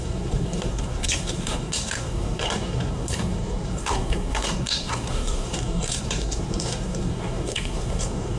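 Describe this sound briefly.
A person chewing and biting roast chicken close to the microphone.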